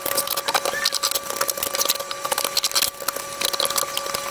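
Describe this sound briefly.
Fire hose being measured and handled on a wooden workbench: irregular scratchy clicks and scrapes over a faint steady hum.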